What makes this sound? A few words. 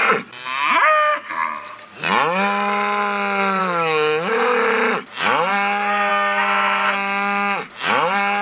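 snowmobile engine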